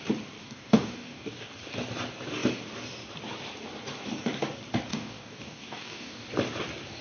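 Scattered light knocks and rustling, with one sharper knock about half a second in.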